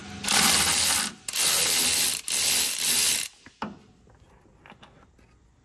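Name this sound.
ratchet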